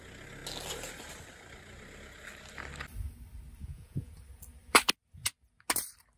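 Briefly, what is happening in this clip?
Car tyre rolling over and crushing a watermelon: a steady low rumble.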